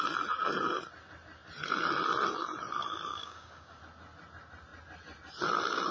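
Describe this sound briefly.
A man making loud, rhythmic snoring sounds while awake with his mouth open: imitation snores.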